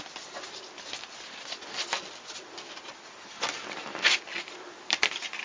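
Paper and card rustling as an LP sleeve is handled and the vinyl record slid out of it, with scattered light brushes and clicks; the sharpest come about four and five seconds in.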